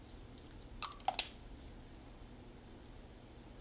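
Three short, wet smacks of lips pressed together and pulled apart to spread freshly applied lipstick, about a second in, the last one the loudest. A low steady room hum sits underneath.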